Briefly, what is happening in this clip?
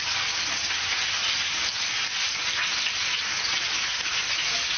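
Ground-beef meatballs sizzling steadily in a stainless steel skillet as they brown on the outside.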